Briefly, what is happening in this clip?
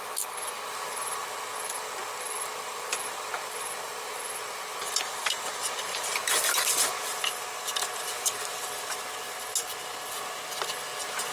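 Hands handling wires and small parts in a power tool's plastic housing: scattered light clicks, taps and rubbing.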